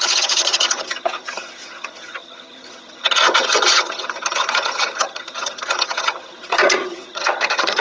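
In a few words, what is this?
screwdriver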